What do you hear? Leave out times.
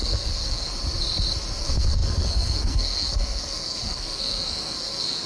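Crickets and other insects chirping in a steady high trill.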